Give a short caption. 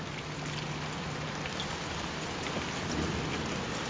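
Heavy rain pouring steadily during a thunderstorm, heard through an open door.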